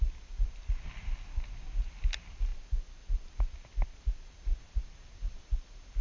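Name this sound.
microphone noise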